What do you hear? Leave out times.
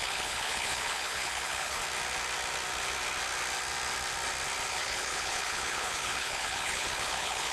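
Ryobi brushless cordless impact drivers hammering continuously as they drive 10-inch, 3/4-inch lag screws into timber with no pilot hole, under heavy load. The impacts come as a steady, rapid rattle without a break.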